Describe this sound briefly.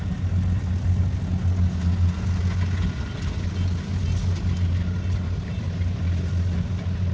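Tracked rice combine harvester's diesel engine running at a steady working speed while it cuts rice, an even low drone with no change in pitch.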